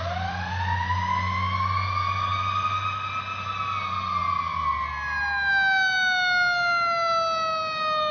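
Fire apparatus siren wailing: it winds up from a low pitch to a high one over about four seconds, then slowly falls, with a low engine rumble underneath that fades out about five and a half seconds in. A second siren tone comes in about halfway and slowly falls in pitch.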